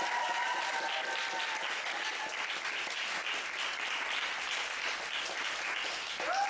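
Audience applauding, with voices whooping and cheering near the start and again over the last second or two.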